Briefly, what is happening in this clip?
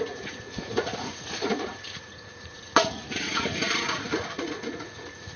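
Plastic bag crinkling and rustling as a bagful of sago grubs is shaken out onto a woven bamboo tray.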